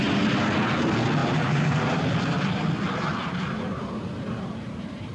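Jet noise of a T-38 Talon trainer's twin turbojets on its takeoff run. It is a loud, steady rushing sound that fades away over the last couple of seconds as the jet lifts off and moves off.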